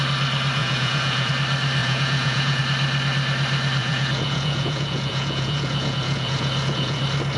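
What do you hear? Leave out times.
Ford 302 V8 in a 1978 Mustang II King Cobra idling steadily while air is bled (burped) out of the freshly repaired power steering system.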